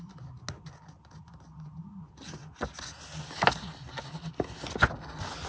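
A page of a large paperback colouring book being lifted and turned by hand: faint paper rustling at first, then from about halfway a louder scraping rustle with a few sharp crackles as the sheet bends over.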